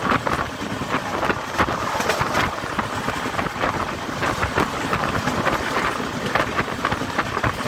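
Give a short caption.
A moving train heard from on board: steady rushing wheel-on-rail noise with constant irregular rattling clicks, and wind on the microphone.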